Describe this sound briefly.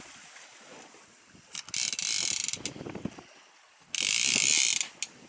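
Fishing reel's drag ratcheting as a hooked shark pulls line off.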